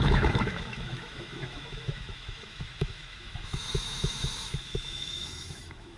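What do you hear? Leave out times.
Scuba diver breathing through a regulator underwater.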